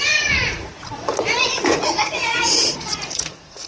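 A child's high-pitched voice talking in short phrases, with one sharp knock about two seconds in.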